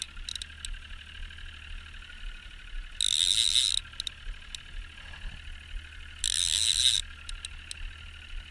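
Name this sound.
fishing reel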